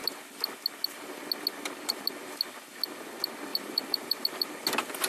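HP Color LaserJet Pro MFP M283 touchscreen giving a short high key-press tick for each tap as a network name is typed on its on-screen keyboard: a rapid, uneven run of identical ticks with a brief pause about halfway.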